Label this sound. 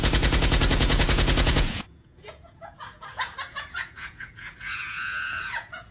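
rattle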